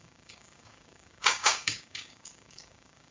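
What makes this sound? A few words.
fuser unit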